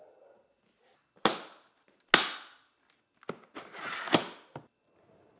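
Pelican 1510 hard plastic case being shut: four sharp plastic clacks about a second apart as the lid comes down and the latches snap closed, with some rustling handling around the last one.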